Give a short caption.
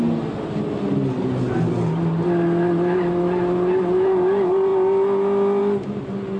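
Honda Integra Type R DC5's 2.0-litre four-cylinder engine heard from inside the cabin, driven hard on track. The engine note climbs with the revs and drops back several times as the driver changes gear and brakes for corners.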